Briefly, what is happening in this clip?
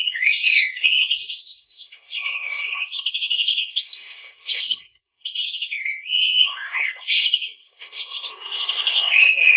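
Common blackbird and other songbirds singing together: a dense, varied stream of chirps, warbled phrases and short trills with brief pauses between bursts.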